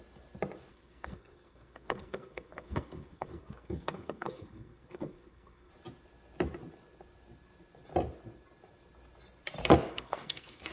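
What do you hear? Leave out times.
Handling noises as a signboard splash shield and power cords are moved and fitted around a glass grinder: scattered rubs, scrapes and light knocks.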